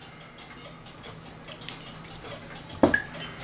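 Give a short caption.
Small brass clock-movement parts clicking and clinking against each other and the plate as they are handled. There are faint light clicks throughout, and a few sharper metallic clinks.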